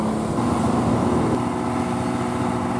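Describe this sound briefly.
Old round-nosed Mercedes-Benz tow truck's diesel engine labouring steadily uphill while towing a heavy truck.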